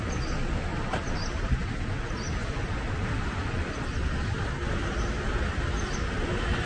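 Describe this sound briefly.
City street traffic: a steady low rumble from passing cars and scooters, with scattered short high bird chirps.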